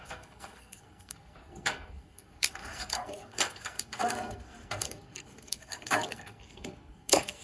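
Clatter of a worker handling long strips of fascia trim on a ladder plank: scattered light knocks and jangles, with one sharp knock about seven seconds in.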